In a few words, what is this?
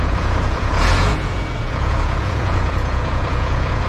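dump truck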